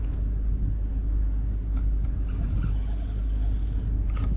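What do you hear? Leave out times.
A spinning reel wound in short spells with light clicking while a hooked salmon is played on a bent rod, over a steady low rumble.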